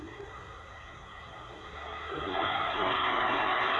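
Audio from a Malahit-clone DSP SDR shortwave receiver being tuned across the 49 m band: a faint, garbled voice from a weak station under noise, then rising static hiss from about two and a half seconds in. The receiver is overloaded by a strong nearby broadcast signal, which the owner blames for spurious signals across the band.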